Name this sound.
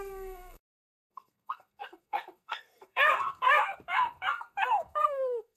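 dog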